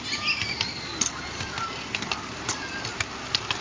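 Miniature railway train running along its track: a steady low rumble with irregular sharp clicks from the wheels on the rails.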